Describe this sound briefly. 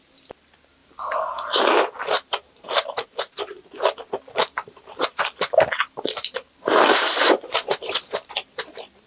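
Close-miked chewing of mulhoe, crunchy shredded vegetables and raw fish, a dense crackle of wet bites. Several louder slurps of the cold broth and noodles come through.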